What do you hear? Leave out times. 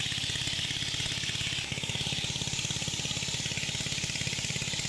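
Engine of a pond-draining water pump running steadily with a fast, even chug, a steady hiss above it.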